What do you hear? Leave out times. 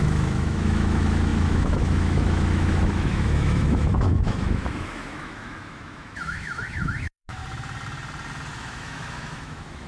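A motor vehicle's engine runs close by.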